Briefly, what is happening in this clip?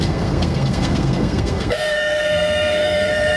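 Cab interior of a 060-DA (LDE 2100) diesel-electric locomotive under way: the Sulzer diesel engine and running gear make a steady loud rumble.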